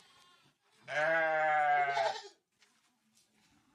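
A goat bleating: one loud, long call of about a second and a half, starting about a second in, with a fainter call just before it.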